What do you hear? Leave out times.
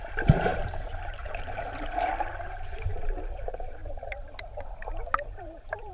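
Water sloshing and trickling.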